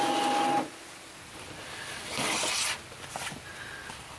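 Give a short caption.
HP ENVY Photo 7155 inkjet printer finishing a print on fabric backed with paper: a steady hum with regular clicks from the print mechanism.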